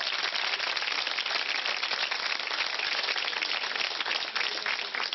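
Studio audience applauding: dense, steady clapping from many hands.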